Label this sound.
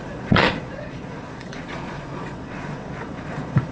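hand slap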